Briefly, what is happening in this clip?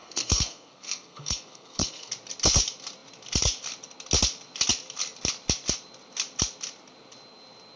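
Plastic layers of a 3x3 puzzle cube being turned by hand, making sharp clicks and clacks at an uneven pace.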